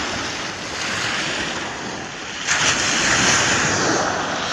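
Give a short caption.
Sea waves breaking and washing up over a pebble beach.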